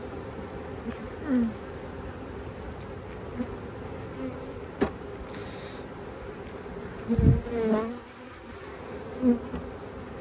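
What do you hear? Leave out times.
Honey bees buzzing over an open hive: a steady hum from the colony.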